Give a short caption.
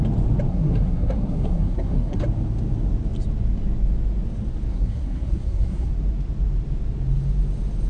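Car driving and slowing to a crawl, a low rumble of engine, tyres and wind heard through a hood-mounted GoPro housing.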